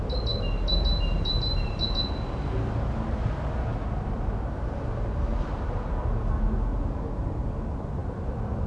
Berlin Bürknerstr., backyard window - Tuesday late afternoon, a bird
a solitude bird, sounds of nearby market, distant church bells, city sounds from afar.
(Sony PCM D50)
Berlin, Germany